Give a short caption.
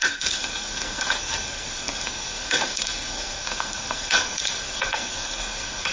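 Hakko flush cutters snipping the excess wire leads of soldered resistors on a circuit board.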